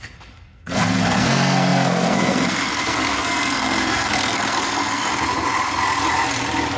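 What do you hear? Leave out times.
Cordless power cutter cutting through a car's exhaust pipe.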